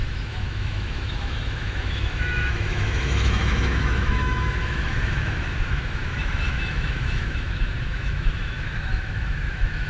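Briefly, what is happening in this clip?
Traffic noise heard while riding through city streets.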